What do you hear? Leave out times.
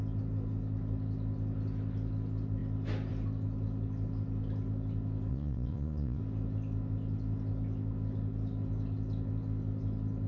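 Aquarium air pump humming steadily, driving sponge filters whose bubbles trickle and splash at the water surface.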